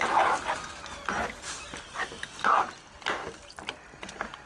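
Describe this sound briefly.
A metal spoon stirring and scraping through thick oxtail stew with broad beans in a large frying pan, giving irregular clinks and scrapes against the pan.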